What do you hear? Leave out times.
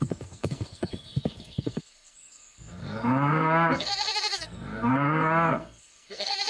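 A run of light clicks and taps.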